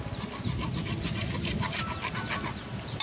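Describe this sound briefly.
Machete blade scraping and chopping at a freshly dug lantana root, in bursts of quick strokes.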